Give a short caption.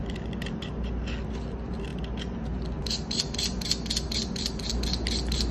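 A utility knife shaving wood and graphite from a pencil.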